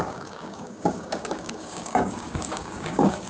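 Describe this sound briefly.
Movement noise: scattered, irregular soft knocks and clicks over a low rustling.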